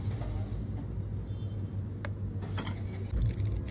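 Steady low engine rumble from the street. A few sharp clicks come over it, and near the end a crinkling as a plastic wrapper is peeled off a cheese slice.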